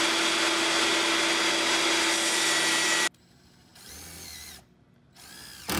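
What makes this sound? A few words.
power sander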